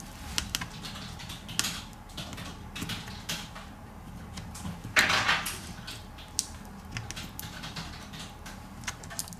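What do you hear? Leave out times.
Scattered small clicks and taps of repair tools on the internal parts of a BlackBerry Priv being taken apart.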